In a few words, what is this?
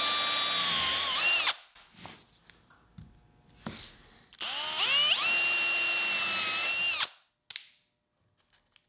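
cordless drill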